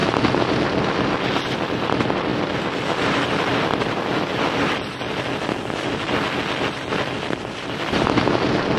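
A steady rushing, hissing noise with brief crackles scattered through it, dipping a little about halfway through.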